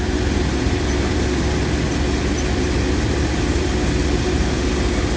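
Steady low rumble of road vehicles idling at a closed level crossing, with a faint even hum over it. Nothing starts or stops.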